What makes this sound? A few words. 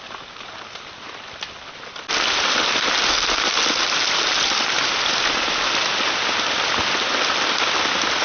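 rain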